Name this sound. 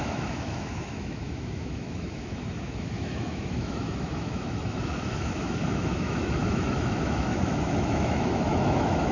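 ocean waves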